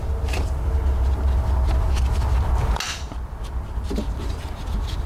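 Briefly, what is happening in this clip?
Scattered clicks and scrapes of a socket, ratchet and pipe breaker bar on the serpentine belt tensioner as it is levered to slacken the supercharger belt.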